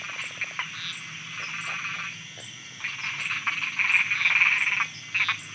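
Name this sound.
frog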